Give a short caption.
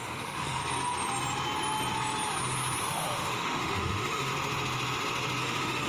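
Iveco side-loader garbage truck's engine running as its hydraulic arm lifts a wheelie bin and tips it into the hopper.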